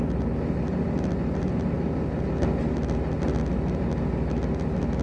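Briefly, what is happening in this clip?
Semi-truck diesel engine running at low idle while the tractor-trailer backs slowly, a steady drone with a few faint clicks.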